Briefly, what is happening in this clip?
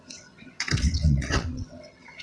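Wooden popsicle stick stirring a thick glue, toothpaste and sugar slime mix in a small plastic cup: irregular soft clicks and scrapes of the stick against the cup.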